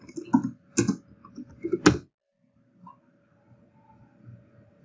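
Typing on a computer keyboard: a quick run of key clicks over the first two seconds, two of them sharper, then only a faint steady hum and a soft click near the end.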